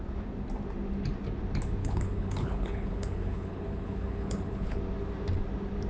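A dozen or so scattered, sharp clicks from a computer keyboard and mouse, over a steady low electrical hum.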